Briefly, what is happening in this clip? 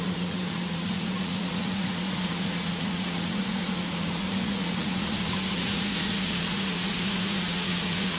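Puffed-rice (muri) roasting machine with a rotating drum running, giving a steady loud hum under a rushing hiss.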